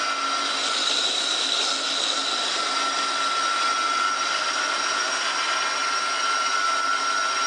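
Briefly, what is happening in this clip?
A vertical colloid-mill peanut grinder running steadily as it grinds peanuts into peanut butter: a continuous electric-motor and mill drone with a constant high whine.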